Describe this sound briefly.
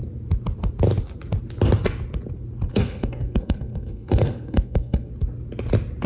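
A hand stroking a long-haired cat's fur right beside the microphone: irregular soft taps, clicks and rustles, with louder knocks now and then, over a low steady hum.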